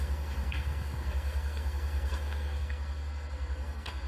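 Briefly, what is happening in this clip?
Snooker cue and balls clicking: the cue tip striking the cue ball and balls knocking together on the table.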